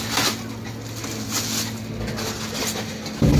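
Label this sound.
plastic bag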